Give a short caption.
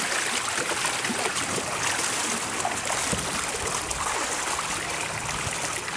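Floodwater sloshing and splashing steadily around people wading through it and an inflatable rescue boat being moved in it, with many small crackling splashes.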